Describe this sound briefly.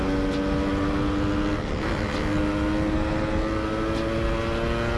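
Yamaha RX-King's two-stroke single-cylinder engine pulling hard under acceleration.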